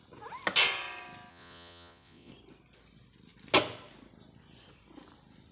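A kitten meows once about half a second in: a loud call that rises into a held pitch and fades. Just before three and a half seconds in there is a single sharp knock.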